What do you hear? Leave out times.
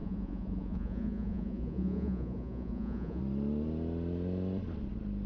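Honda CBR600RR's inline-four engine running at low revs as the bike rolls slowly.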